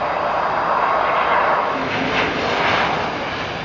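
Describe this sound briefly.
Business jet engines running.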